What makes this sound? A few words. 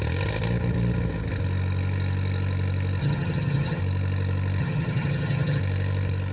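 car engine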